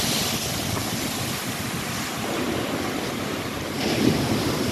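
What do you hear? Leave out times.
Lake Erie waves breaking and washing onto the shore, with wind buffeting the microphone.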